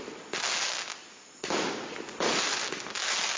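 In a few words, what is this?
fireworks cake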